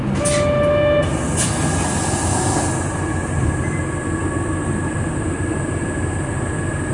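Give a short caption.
Inside a city bus as it slows and stands.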